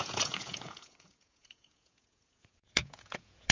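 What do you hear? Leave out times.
Metal chisel scraping through wet gravelly clay and knocking against rock while digging out embedded stones.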